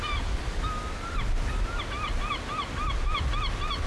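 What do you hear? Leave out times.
Gull calling: two drawn-out notes.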